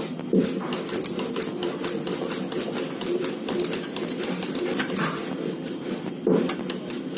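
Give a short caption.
Wooden rolling pin rolling out dough on a wooden board: a run of light clicks and knocks as the pin rolls and is set down, with a few louder knocks, over a faint steady hum.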